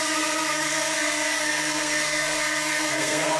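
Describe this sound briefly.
DJI Mini 2 quadcopter hovering, its propellers giving a steady whine of several tones.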